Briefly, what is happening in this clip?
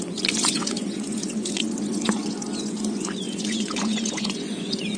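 Muddy water sloshing and splashing as a metal bowl is scooped through shallow mud and water is poured off.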